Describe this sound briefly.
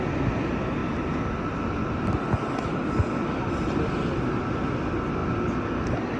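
Steady hum and hiss inside an R46 subway car standing still.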